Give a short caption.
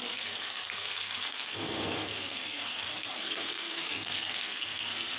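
Chopped vegetables (pumpkin, potato, radish) sizzling steadily in hot oil in a kadai over a gas flame.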